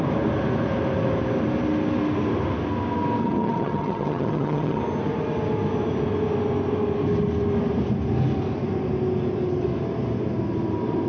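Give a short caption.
Bombardier 4200-series tram running, heard from inside the car as a steady rumble and rush of wheels on rail. Whining motor tones slide slowly up and down in pitch as it speeds up and slows.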